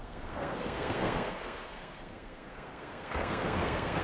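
Ocean surf breaking on a beach, swelling twice: once about half a second in and again, louder, near the end.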